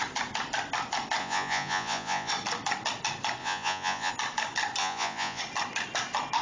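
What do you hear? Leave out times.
Eggs being beaten with a metal spoon in a glass bowl.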